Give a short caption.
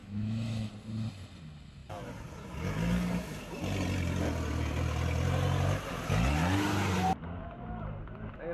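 Off-road vehicle engines working hard under load, revved up and down again and again so the pitch swoops rise and fall.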